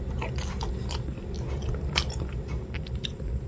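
Close-up chewing of soft bread, with many small mouth clicks scattered throughout.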